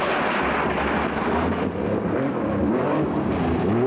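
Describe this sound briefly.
Porsche 911 SC RS rally car's air-cooled flat-six revving hard on a gravel stage.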